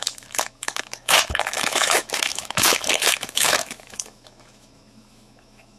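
Trading card pack wrapper being torn open and crinkled by hand: a run of sharp crinkling and tearing sounds that stops about four seconds in.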